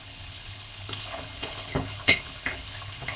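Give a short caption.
Diced carrots dropping into a dark non-stick frying pan of garlic and onion frying in olive oil, sizzling steadily.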